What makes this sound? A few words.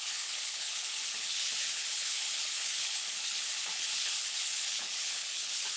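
frying bacon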